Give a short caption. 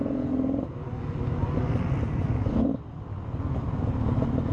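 Beta RR 300 two-stroke enduro motorcycle engine running at low speed, its revs rising and falling again and again as the throttle is blipped.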